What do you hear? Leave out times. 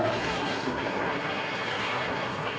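A distant engine passing by.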